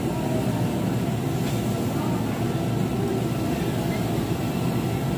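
Steady rushing hum of a Korean barbecue grill's exhaust duct and restaurant ventilation fans, with faint voices underneath.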